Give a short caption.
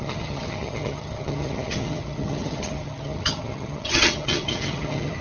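Jan Shatabdi Express passenger coach running along the track, heard from inside: a steady rumble of wheels on rail.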